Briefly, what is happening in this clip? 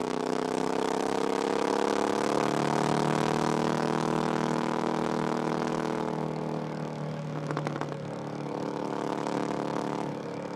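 Triumph Scrambler 900's 900cc parallel-twin engine through an aftermarket "VW pipes" exhaust, ridden on the road.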